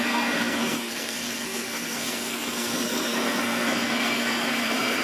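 Countertop blender running steadily, its motor humming as it blends crushed Oreo cookies and milk into a thick batter.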